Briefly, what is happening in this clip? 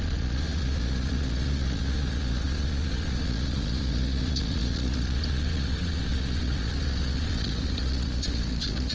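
Fire engine running steadily with an even low drone.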